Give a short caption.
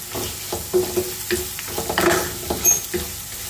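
Wooden spatula stirring and scraping around a metal frying pan, with irregular knocks against the pan, as sliced onions, green chillies and ground spices fry in oil with a light sizzle.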